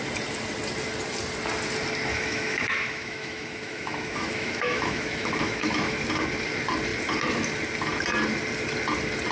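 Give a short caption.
Rice boiling in a stainless-steel pot with a steady bubbling hiss, stirred with a wooden spoon that knocks irregularly against the pot's side and rim.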